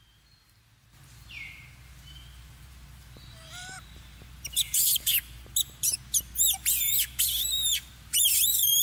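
High-pitched animal calls: a quick run of short, arched chirps and squeaks starting about halfway through, over a low steady rumble.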